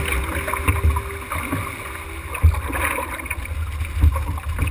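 Water sloshing around an ocean rowing boat with wind rumbling on the microphone, and a couple of sudden knocks.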